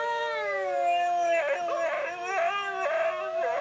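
Dogs 'talking' to each other on a played-back video: long, drawn-out vocalizations that glide up and down in pitch, following one another with only a few short breaks around the middle.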